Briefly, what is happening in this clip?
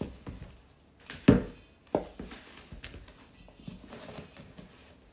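Wooden spoon stirring thick bread dough in a stainless steel mixing bowl: an irregular run of knocks and soft slaps as the spoon works the dough and strikes the bowl.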